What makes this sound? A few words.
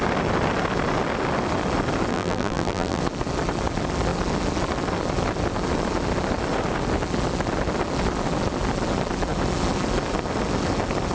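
drone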